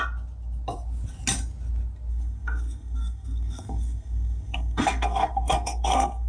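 Light clinks and taps of a clear glass globe shade being handled and fitted up against the light fixture's metal holder, scattered at first, then a quick run of them about five seconds in.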